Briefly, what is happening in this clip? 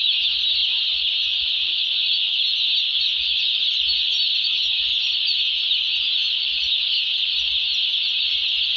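A mass of day-old chicks peeping together, a dense, steady high-pitched chorus of countless overlapping cheeps.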